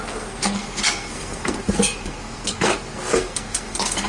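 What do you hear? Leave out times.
Hard objects clinking and clattering as someone rummages and handles things on a workbench.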